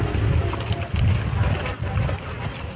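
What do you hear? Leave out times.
Close-up eating noises: irregular low chewing and mouth sounds of people eating raw greens by hand, over a faint steady insect drone.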